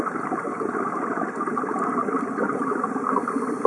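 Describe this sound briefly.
Underwater ambient noise picked up by a dive camera: a steady rushing hum.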